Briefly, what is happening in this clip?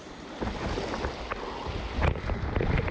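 Wind buffeting the microphone over moving river water, with scattered sharp knocks.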